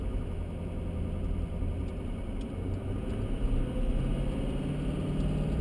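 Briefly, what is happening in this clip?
Car engine and road rumble heard from inside the cabin while driving, with the engine note rising and falling as the car speeds up and slows.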